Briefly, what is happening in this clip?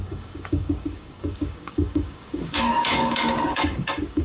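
A series of sharp clicks and knocks at irregular intervals, with faint quick ticking between them.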